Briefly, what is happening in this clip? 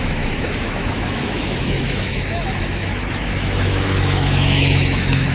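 Road traffic: motor vehicles passing one after another with engine and tyre noise over a steady rumble.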